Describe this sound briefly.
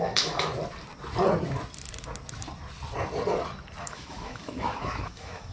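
Dogs barking on and off, short separate barks spaced irregularly.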